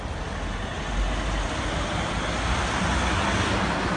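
A car driving past on the road, its tyre and engine noise growing louder over a few seconds as it comes near.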